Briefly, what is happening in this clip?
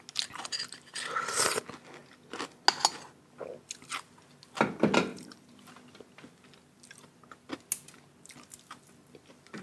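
Close-up eating sounds: a person chewing and crunching food, with many sharp mouth clicks and smacks at an irregular pace.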